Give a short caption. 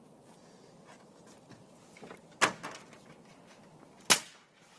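Irregular sharp knocks and metallic clacks of roofers handling and fastening aluminum shingle panels on a metal roof.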